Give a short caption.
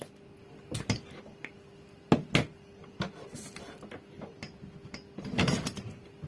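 Irregular sharp clicks and knocks from desoldering work on an amplifier circuit board: a spring-loaded desoldering pump snapping and tools tapping against the board, over a faint steady hum.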